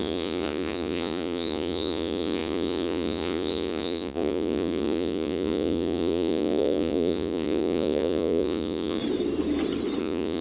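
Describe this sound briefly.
Many caged domestic pigeons cooing at once in a dense, steady chorus, with thin high chirps over it.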